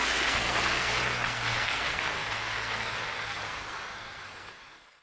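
Ford Ranger Raptor's 2.0-litre bi-turbo diesel pulling away down a muddy track: a hiss of tyres through wet mud and puddles, with a few splashes, over a low engine hum. It fades steadily as the truck drives off, then cuts off near the end.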